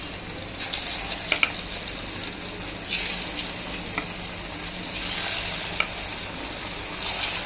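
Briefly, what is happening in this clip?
Batter-coated chicken pieces deep-frying in hot oil in an iron kadai.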